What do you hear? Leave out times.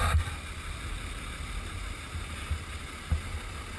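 Low, steady rumble of wind buffeting an outdoor camera microphone, with a few sudden loud bumps.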